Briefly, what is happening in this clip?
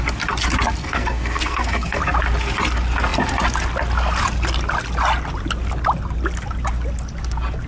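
A wet fishing net being hauled in by hand over the side of a small boat, with seawater trickling and splashing off the mesh back into the sea and small clicks and rustles of the net. A steady low hum runs underneath.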